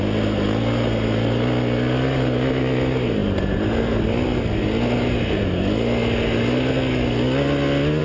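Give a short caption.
KTM quad's single-cylinder four-stroke engine heard from the rider's seat, revving up and falling back again and again as the quad is ridden hard over snow. There is one sharp knock late on.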